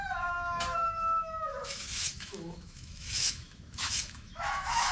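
A rooster crows once, a long call that falls slightly and ends about two seconds in. Then a stiff bundled broom swishes across brick paving in about four strokes. Another drawn-out call starts near the end.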